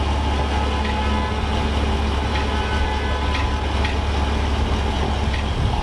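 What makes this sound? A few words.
car engine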